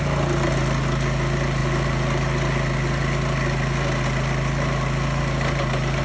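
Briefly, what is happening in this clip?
Petrol engine of a Toro tracked stump grinder running steadily at high speed while its cutting wheel grinds a tree stump.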